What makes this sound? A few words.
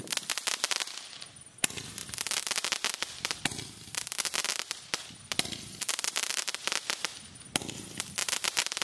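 fireworks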